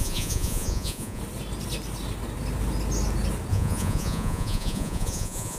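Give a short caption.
Small birds chirping in the background: many short, high-pitched chirps.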